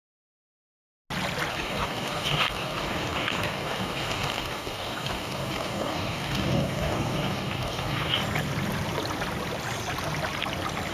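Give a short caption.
Water rushing and trickling steadily, dotted with sharp clicks and pops.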